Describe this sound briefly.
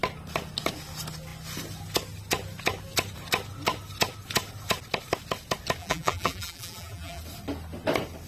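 Machete chopping a bundle of leafy greens on a wooden stump block.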